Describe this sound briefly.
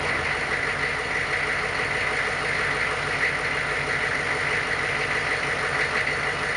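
A 1999 Chevy Suburban's 6.5 L turbo-diesel V8 running through its stock factory exhaust.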